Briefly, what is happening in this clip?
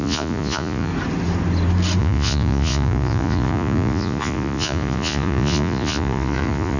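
A kitchen knife chopping fresh herbs on a wooden board.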